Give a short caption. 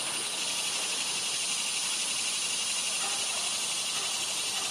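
Insects trilling in a steady summer chorus.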